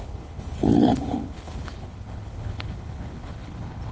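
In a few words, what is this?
goat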